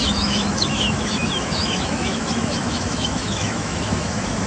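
Small birds chirping, many short quick high calls in irregular succession over a steady background hiss.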